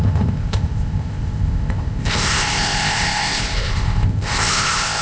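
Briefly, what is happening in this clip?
A small 4.8-volt cordless screwdriver backs screws out of a hair dryer's plastic housing.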